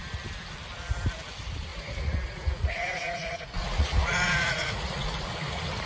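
Sheep bleating faintly, a string of short calls with the two clearest about two and a half and four seconds in. Low gusty wind rumble on the microphone runs underneath.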